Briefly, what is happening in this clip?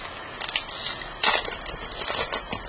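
Baseball card pack wrapper being torn open and crinkled.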